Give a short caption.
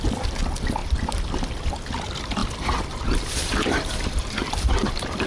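A small mountain spring trickling while two dogs drink and splash at it, with scattered lapping and splashing sounds over a low rumble of wind on the microphone.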